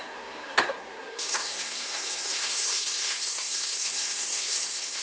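Food sizzling and frying in hot oil, with two sharp clicks in the first second; the sizzle grows louder about one and a half seconds in and cuts off suddenly near the end.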